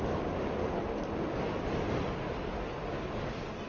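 A train running: a steady, loud noise from the wheels and carriage, easing off slightly near the end.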